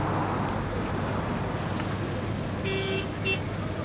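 Steady road traffic noise, with a vehicle horn tooting briefly, twice in quick succession, about three seconds in.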